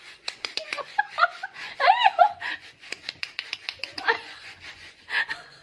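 Kitten mewing in a few short, high, rising-and-falling calls about two seconds in, over a run of quick clicks and taps.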